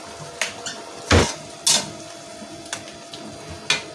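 A metal spoon clinking and knocking against a steel karahi as the pan of jalfrezi is handled and stirred. There are about half a dozen sharp clinks. The loudest two come about a second and a half and two seconds in, and the first of those is a heavier knock.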